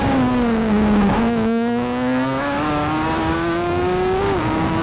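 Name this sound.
race car engine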